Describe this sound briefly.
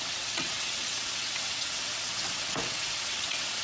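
Potato sticks deep-frying in hot oil in a saucepan.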